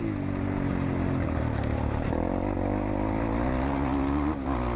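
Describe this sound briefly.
Dirt bike engine running on a rocky downhill descent, the revs rising and falling again and again with the throttle.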